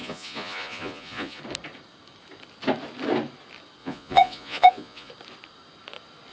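Soft rustling and brushing as a cat moves right up against the phone, with two short, bright clinks about four and a half seconds in, half a second apart.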